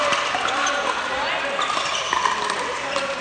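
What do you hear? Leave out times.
Pickleball paddles striking a hard plastic pickleball in rallies.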